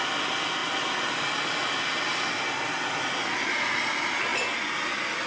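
MAPP gas torch flame with a steady hiss, heating silver in a ceramic crucible to melt it.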